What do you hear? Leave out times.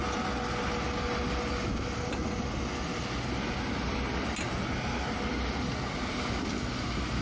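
Heavy diesel engines of a Komatsu D31P crawler bulldozer and a crane truck running steadily.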